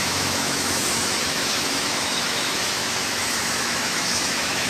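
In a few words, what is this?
floodwater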